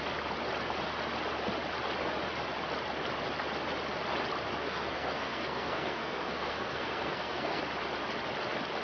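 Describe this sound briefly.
Small creek running fast over rocks in a shallow riffle: a steady, even rush of water.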